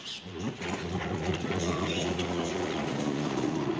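Inflated balloon fixed to a bicycle so that the wheel's spokes flick against it as the bike is ridden, making a rapid, steady motorcycle-like putter. It starts about half a second in after a sharp click.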